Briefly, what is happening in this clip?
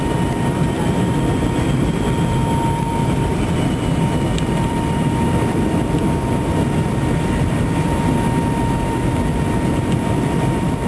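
Cabin noise inside a McDonnell Douglas MD-88 airliner descending on approach: a steady rush of airflow and engine noise from its rear-mounted Pratt & Whitney JT8D turbofans, with a steady whine and a fainter tone that slowly wavers in pitch.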